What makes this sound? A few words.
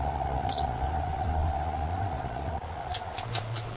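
switch clicks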